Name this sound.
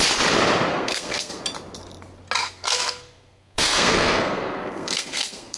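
shotgun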